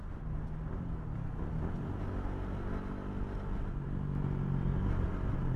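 Yamaha Sniper 150's single-cylinder four-stroke engine running while riding in traffic, holding a fairly steady pitch, over a heavy low wind and road rumble.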